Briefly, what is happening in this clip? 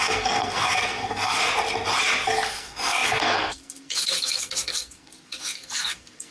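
Hand plane shaving a walnut board in repeated rasping strokes.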